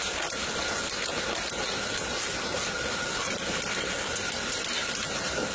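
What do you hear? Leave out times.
Metal fire iron clinking and scraping in the coal firebox of a miniature live-steam locomotive, as irregular sharp clicks over a steady hiss with a thin high tone.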